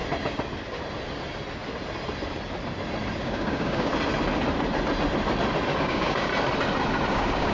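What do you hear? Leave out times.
Freight cars of a passing train (tank cars and boxcars) rolling by close up.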